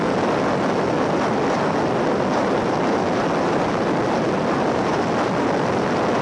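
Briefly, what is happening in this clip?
Steady wind rush and road noise from a Yamaha XT1200Z Super Ténéré motorcycle cruising at speed, picked up by an on-board camera, with no clear engine note standing out.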